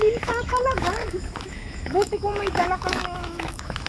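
Footsteps on stone trail steps going downhill, a run of light scuffs and taps, with a person talking quietly in the background.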